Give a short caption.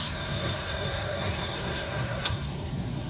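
Small DC gear motors of a Robotic Arm Edge whining as they run in turn.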